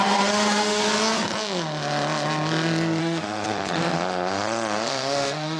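Rally car engine at high revs on a gravel stage, dropping sharply in pitch about one and a half seconds in, then climbing steadily as the car accelerates again, with tyres scrabbling on loose gravel.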